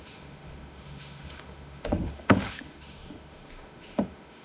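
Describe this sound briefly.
Small knocks and bumps on a fishing kayak.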